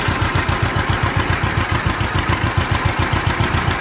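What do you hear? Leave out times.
John Deere 520's two-cylinder engine running steadily, with the rapid, even putt-putt beat of a two-cylinder John Deere.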